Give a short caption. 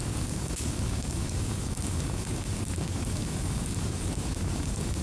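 Log fire burning: irregular sharp crackles and pops over a steady low rush, with a few louder pops scattered through.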